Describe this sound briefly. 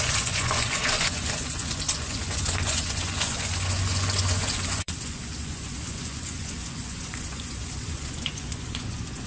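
Food sizzling and crackling as it fries in a pan.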